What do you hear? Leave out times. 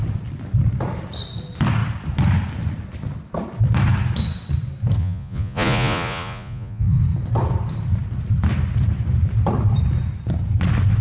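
Basketball bouncing again and again on a hard sports-hall floor at an uneven pace, with short high squeaks of shoes on the court, echoing in a large hall.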